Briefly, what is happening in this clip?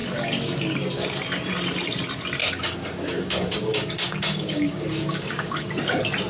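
Canned milk pouring in thin streams from two cans into a pan of mashed purple yam: a steady liquid trickle and splatter.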